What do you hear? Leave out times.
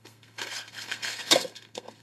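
Cooked crab shells clattering and scraping against a perforated metal steamer basket and a plastic bowl as they are tipped out, in a few rattling bursts with sharp clicks between.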